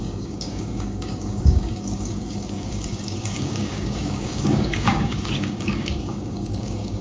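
Sliced onions sizzling steadily in hot ghee in a clay pot, with a silicone spatula stirring through them and giving a few faint scrapes and taps.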